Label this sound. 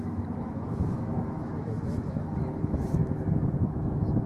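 engine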